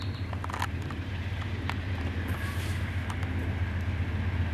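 Low, steady rumble of an approaching diesel locomotive, growing slowly louder, with a few faint clicks.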